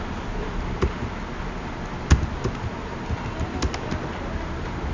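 Typing on a computer keyboard: irregular key clicks, with a couple of sharper strokes about two seconds in and near the end, over a steady low background hum.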